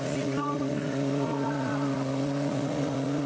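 Fire pump engine running steadily at high, constant revs while it feeds two hose lines, with voices shouting over it.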